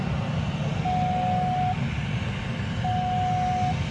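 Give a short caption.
Boeing 737 jet engines running steadily at taxi power, a continuous rumble with a hiss.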